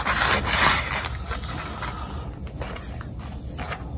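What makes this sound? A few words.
knife cutting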